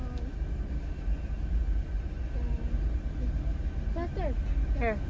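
Steady low rumble of a car heard inside its cabin, the engine idling while stopped to order, with faint voices over it and a brief high voice near the end.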